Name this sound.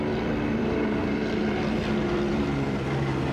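freight train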